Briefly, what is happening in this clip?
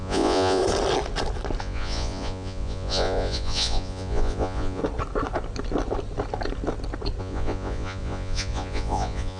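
Shell of a whole sauced shrimp cracking and crackling as it is broken apart and peeled by hand.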